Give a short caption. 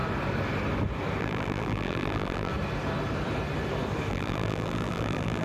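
Tsubasa Shinkansen train coupled with a Yamabiko set pulling out of the platform, its cars rolling past close by with a steady, loud running noise.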